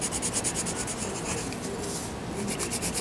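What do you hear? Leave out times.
Colored pencil shading on sketchbook paper.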